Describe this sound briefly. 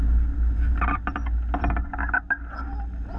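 Airflow buffeting a hang glider's wing-mounted camera microphone in flight: a steady low wind rumble with many irregular rattling clicks over it.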